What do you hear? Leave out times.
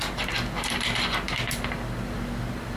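Hex key turning the mounting bolt of a motorcycle hand-guard bracket.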